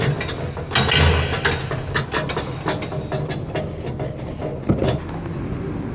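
Irregular clicks, taps and knocks of things being handled, with one louder scraping rustle a little under a second in.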